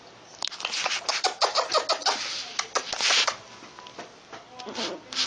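Young Shih Tzu puppies squeaking and yipping in a quick run of short, sharp cries, then softer, lower whining near the end.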